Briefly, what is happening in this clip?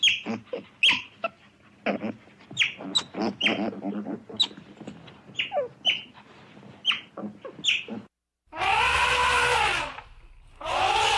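Animal calls in three runs: many quick chirps and squeaks.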